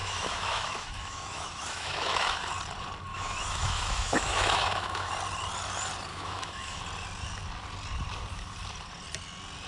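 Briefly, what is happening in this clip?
Brushed electric motor of a 1/16-scale RC monster truck on a 3S LiPo whining up and down through repeated fast runs, with the pitch rising as it speeds up, over a low steady hum.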